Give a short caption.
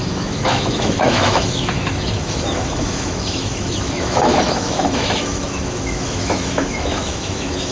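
Scattered thumps and short swishes of feet stepping and stamping on a wooden deck while a pair of tonfa is swung through a form.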